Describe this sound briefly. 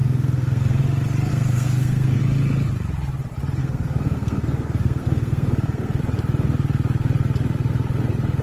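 TVS Ronin 225's single-cylinder engine running steadily as the motorcycle rides along.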